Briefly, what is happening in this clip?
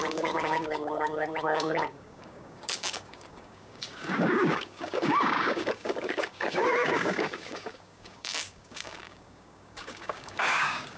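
Water glugging and splashing as it is drunk from a leather canteen, with many small gurgles and clicks.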